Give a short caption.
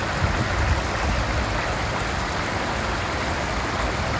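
Small woodland stream splashing steadily down a rocky cascade.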